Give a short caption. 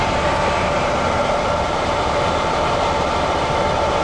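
Eurocopter EC130 helicopter's turbine engine and rotor heard from inside the cabin: a loud, steady rushing noise with a constant high-pitched whine.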